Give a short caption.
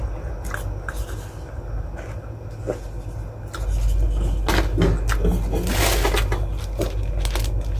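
Close-up eating sounds of crispy fried chicken: the crust crunching and the meat being torn apart and chewed, with many small clicks and smacks.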